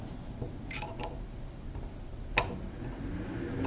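A few light metallic clicks and taps as a disassembled folding knife's blade and handle scales are handled on a work mat, the sharpest about two and a half seconds in.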